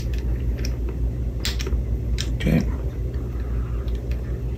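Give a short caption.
Small irregular metal clicks and ticks of a hex nut driver turning the wheel nut on an RC crawler's rear axle, drawing the wheel hex onto the axle pin until it seats, over a steady low hum.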